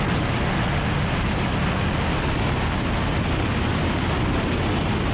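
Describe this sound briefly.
Motorcycle engine running steadily at cruising speed.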